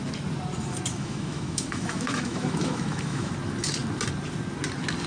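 Water boiling in an aluminium pot, a steady bubbling, with metal tongs clinking against the pot several times as tamarind pods are pushed under; the sharpest clink comes about two seconds in.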